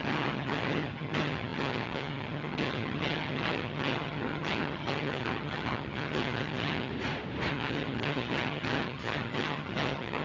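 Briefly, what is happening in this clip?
Passenger train's wheels clattering over the rail joints of a steel truss bridge, heard from an open coach door.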